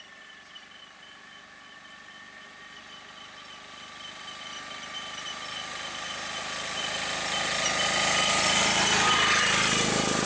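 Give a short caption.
A road vehicle driving past close by.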